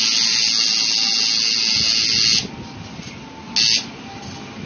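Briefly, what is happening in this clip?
Coil tattoo machine buzzing as it needles skin.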